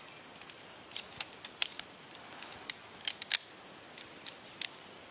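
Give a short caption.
Shock-corded metal poles of a collapsible camp chair being pulled out of and knocked against its metal hub.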